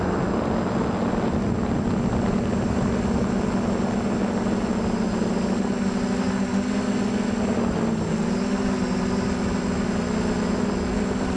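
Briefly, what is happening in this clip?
F450 quadcopter's electric motors and propellers buzzing continuously, heard close up from the drone's own camera.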